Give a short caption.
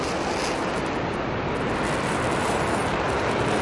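Fighter jet flying a display pass overhead.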